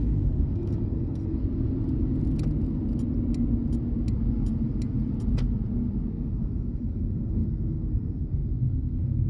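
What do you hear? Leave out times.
Car engine running at a steady note, heard inside the cabin from the driver's footwell.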